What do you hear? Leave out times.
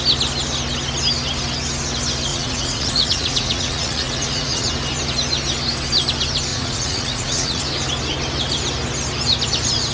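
Oriental white-eyes (pleci, Zosterops) chirping and twittering, many short high calls overlapping without pause.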